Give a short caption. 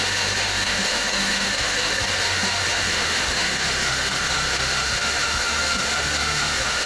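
Mini portable electric sewing machine running under foot-pedal control and stitching cloth.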